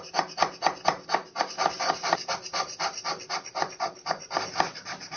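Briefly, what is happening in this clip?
Hand scraper step-scraping the way surface of a Schaublin 102 lathe compound slide, roughing a high surface down.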